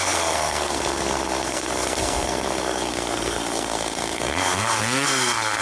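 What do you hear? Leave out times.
McCulloch Pro Mac 55 two-stroke chainsaw cutting small spruce: the engine runs at full throttle, its pitch sagging again and again as the chain bites.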